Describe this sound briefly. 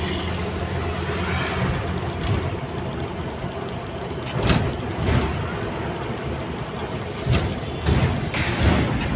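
Steady running noise of a moving road vehicle, with a low engine hum and road and wind noise.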